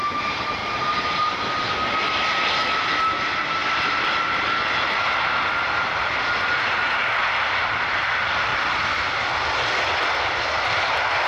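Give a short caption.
Airbus Voyager KC3 tanker's Rolls-Royce Trent 700 turbofan engines spooling up to take-off power.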